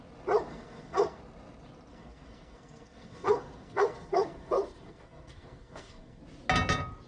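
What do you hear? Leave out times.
A dog barking again and again, in single and double barks.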